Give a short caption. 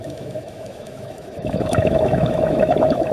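Underwater sound of a scuba diver breathing.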